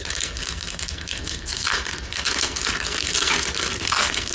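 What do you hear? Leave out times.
Foil wrapper of a 2020 Illusions football card pack being torn open and pulled apart by hand.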